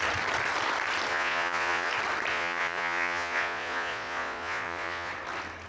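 Audience applauding, starting abruptly and slowly dying away over the last couple of seconds.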